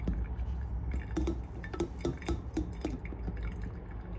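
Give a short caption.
Brewed coffee dripping from a paper-filter pour-over dripper into the server below.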